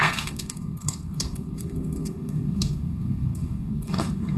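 Mayonnaise squeezed from a plastic squeeze bottle onto salad ingredients in a glass bowl: a short sharp burst of noise at the start, then scattered soft clicks from the bottle as it is worked.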